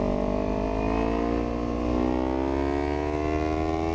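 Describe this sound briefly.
Kawasaki Ninja 300 parallel-twin with a Yoshimura full exhaust, pulling up through the revs.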